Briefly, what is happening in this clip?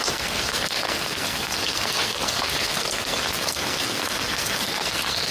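Light, steady rain pattering on a stone wall and the leaves around it.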